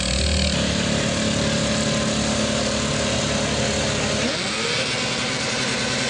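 1984 Chevy one-ton pickup's engine running hard under load as the truck churns through a mud pit, the revs rising and falling twice in the second half.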